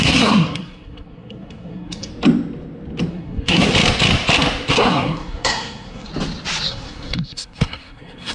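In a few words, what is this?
impact wrench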